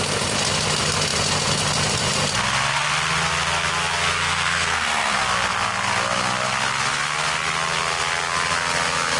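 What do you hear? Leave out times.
Microlight trike's propeller engine running close by, its pitch wavering up and down as it moves off across the snow.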